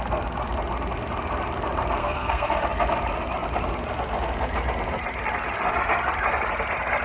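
Electric motor of a toy RC car whirring as it drives, getting louder near the end, then stopping abruptly.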